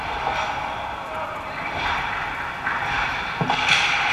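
Hockey skate blades scraping the ice close by, a goalie's strides and stops, with the loudest scrape about four seconds in, over the hollow noise of the rink.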